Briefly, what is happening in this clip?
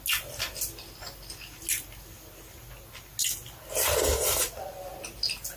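Close-miked mouth sounds of a person eating rice and mung bean soup: chewing and wet lip smacks.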